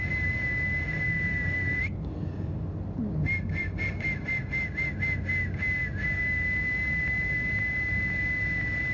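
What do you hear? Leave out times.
A high, two-toned whistle blown by mouth on a small handheld instrument, held in four long steady notes with short breath breaks between them.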